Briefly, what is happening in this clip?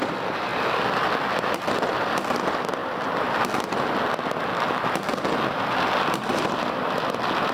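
Dense crackling of fireworks and firecrackers set off across a city on Chinese New Year's Eve, with many sharp cracks and bangs overlapping continuously.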